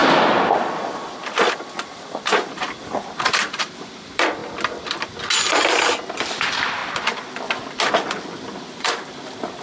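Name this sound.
rifle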